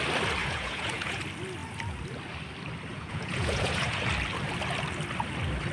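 Shallow sea water lapping and sloshing, with wind buffeting the microphone in a low rumble and faint distant voices.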